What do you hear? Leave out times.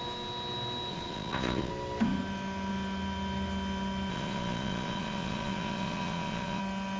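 Flashforge Dreamer 3D printer homing for bed leveling. Its stepper motors click a few times.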